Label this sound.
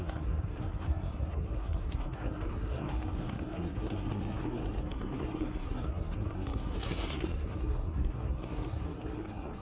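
bicycle wind noise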